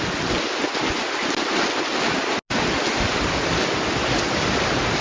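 Rain falling steadily, an even hiss, with a momentary dropout a little before halfway.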